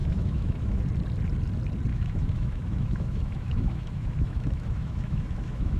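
Steady low rumble and wash of a small aluminum fishing boat moving slowly while trolling.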